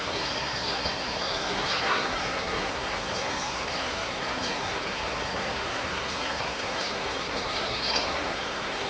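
Steady outdoor background hiss with faint, high, short bird whistles and chirps scattered through it, clustered around one and a half seconds in, with a few more later.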